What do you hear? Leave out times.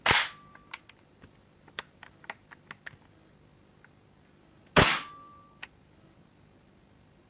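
Hand-worked mechanism of a WE SMG-8 gas blowback airsoft SMG: a series of sharp metallic clacks, several with a short ring, scattered among clusters of lighter clicks from the fire selector and trigger.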